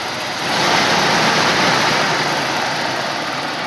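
Toyota Revo's gasoline engine running after being started from a DIY lithium-polymer jump starter pack. It grows louder about half a second in and holds there.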